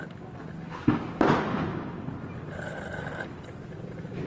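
Firecrackers going off: a small pop about a second in, then a sharp loud bang just after it, and another bang right at the end.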